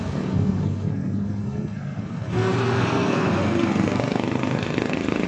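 An engine running steadily, getting louder about two and a half seconds in, with a slowly wavering pitch.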